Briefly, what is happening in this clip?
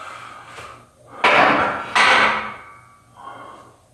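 A weightlifter's heavy breathing during barbell back squats.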